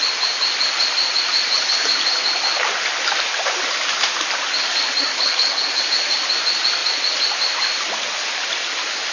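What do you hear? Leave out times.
Steady rushing of a forest stream.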